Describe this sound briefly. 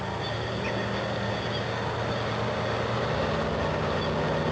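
A DE10-type diesel locomotive drawing closer with its engine running.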